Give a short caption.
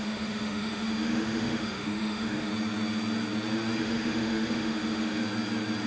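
Brushless electric motors and propellers of an RC tricopter, heard from a phone mounted on the craft. After two short beeps.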